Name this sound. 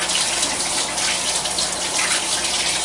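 water tap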